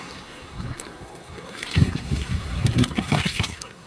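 A carp splashing and flapping in a landing net as it is tipped into a keepnet, water sloshing around it, loudest for nearly two seconds from about one and a half seconds in.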